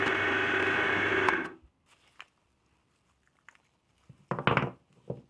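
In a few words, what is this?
drill press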